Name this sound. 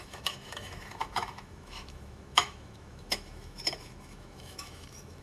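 cutlery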